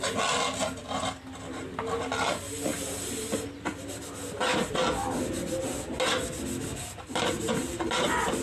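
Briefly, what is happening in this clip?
Stainless steel plates and bowls being scrubbed by hand, in irregular runs of scrubbing strokes with occasional sharp clinks of metal on metal.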